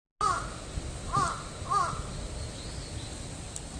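A crow cawing three times, about half a second in, then twice more a little before and at the two-second mark.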